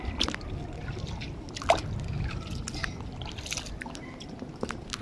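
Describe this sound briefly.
Shallow seawater sloshing and splashing under wading steps across a reef flat, in irregular splashes.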